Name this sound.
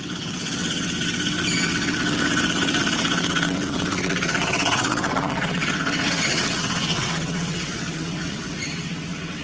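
engine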